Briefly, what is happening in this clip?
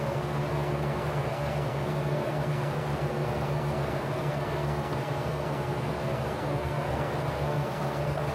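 Packard 99319 single-speed 1/5 hp electric motor running at about 1050 rpm, spinning a 20-inch four-blade LAU propeller of 27° pitch. It makes a steady hum over the rush of moving air.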